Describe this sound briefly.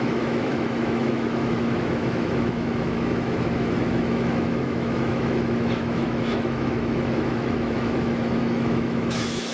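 Steady hum and rumble of industrial machinery running, with a constant low tone.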